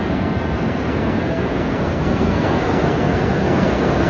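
New York City subway train running through an underground station: a steady rumble of wheels on rail, slowly getting louder.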